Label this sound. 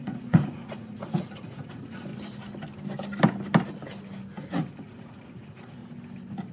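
window regulator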